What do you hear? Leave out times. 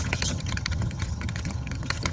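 Paper and household garbage burning in a burn bin, crackling with irregular sharp pops over a low rumble.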